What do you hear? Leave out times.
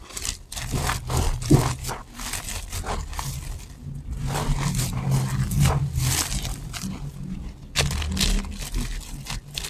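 Hands crushing and rubbing a heap of dry, brittle soap shavings.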